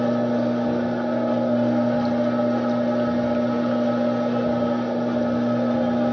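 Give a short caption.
Electric potter's wheel motor humming steadily at an even speed while clay is thrown on it.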